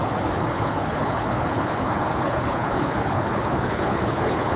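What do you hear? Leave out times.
Steady, even rumble of vehicles idling at a closed level crossing, with no distinct alarm tone or barrier movement.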